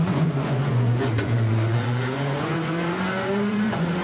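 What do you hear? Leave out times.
Škoda Fabia WRC's turbocharged four-cylinder engine heard from inside the cabin at full rally pace.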